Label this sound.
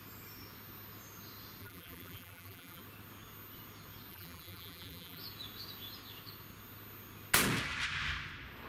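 rifle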